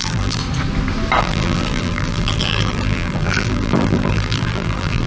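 Scattered clinks of cutlery against ceramic dishes at a dining table, a handful of sharp ones, over a steady low room hum.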